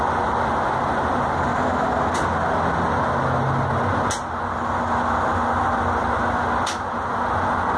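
Steady rushing noise with a faint low hum, broken by three short sharp clicks as the steering column's top bearing mount, switch and collar are fitted together by hand.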